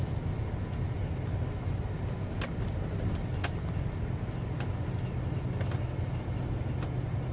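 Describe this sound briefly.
Tractor-trailer's diesel engine running steadily, heard from inside the cab while driving on a gravel road, with scattered clicks and rattles.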